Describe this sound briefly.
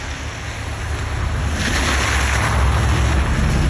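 Snow plow truck's engine running with a steady low hum, under wind rumble on the microphone.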